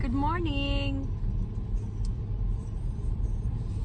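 Steady low rumble of a car cabin on the move, engine and road noise. A short voiced sound with gliding pitch comes in the first second.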